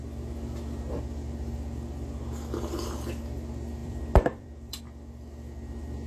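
A steady low hum, with one sharp click a little past four seconds in and two fainter ticks after it.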